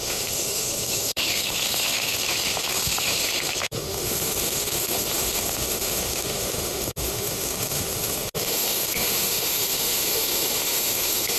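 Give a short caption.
Food frying in oil in a pan, a steady sizzle, for a mushroom masala.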